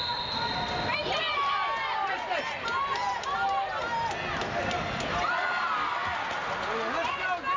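Youth basketball game on a hardwood indoor court: sneakers squeaking on the floor and the ball bouncing, over steady crowd voices echoing in the hall.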